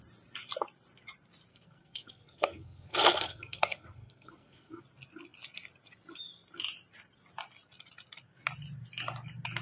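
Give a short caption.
A puppy and a cat chewing and crunching dry food pellets from plastic bowls, with irregular small clicks and crunches.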